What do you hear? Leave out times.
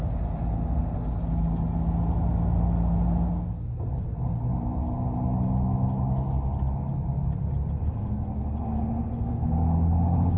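Bus engine and road noise heard from inside the passenger cabin on a highway: a steady low rumble with the engine's pitch rising and falling as the bus changes speed. The sound changes abruptly a few times.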